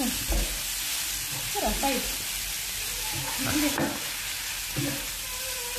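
Minced chicken and rice vermicelli sizzling in a hot nonstick frying pan while being tossed and stirred with two wooden spoons, with scattered knocks of the spoons against the pan and one sharp clack about four seconds in.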